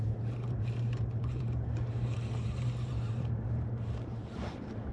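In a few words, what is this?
trolling motor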